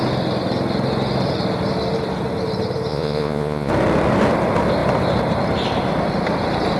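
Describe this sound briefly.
Go-kart engine running at speed, heard from on board, its pitch rising and falling as the kart goes through the corners.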